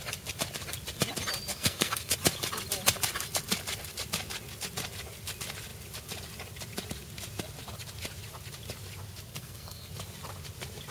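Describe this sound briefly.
Hoofbeats of a horse moving under a rider on sand arena footing.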